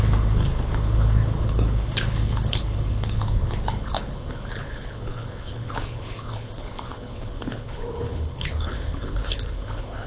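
People chewing and biting food close to the microphone, with many scattered wet mouth clicks and smacks.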